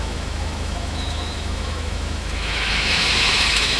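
Low, steady electrical hum and hiss from the microphone's sound system during a pause in recitation, with a faint breath-like hiss swelling near the end.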